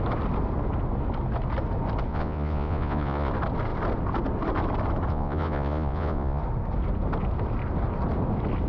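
Heavy wind buffeting the microphone while a Nacra 15 sailing catamaran is under way, with water rushing and spattering against the hulls in many short splashes.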